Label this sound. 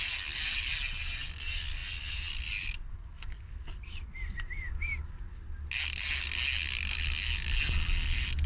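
fishing reel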